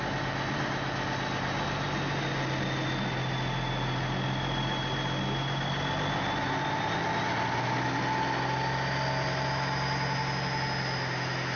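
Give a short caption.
Heavy truck's diesel engine running, heard inside the cab, its engine note stepping up and down in pitch several times as it works. A high whine rises and falls over it.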